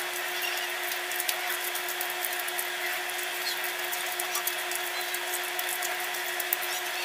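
Soft wet squishing and faint sticky clicks as hands press a grated, spice-coated mixture onto a raw fish steak, over a steady low hum.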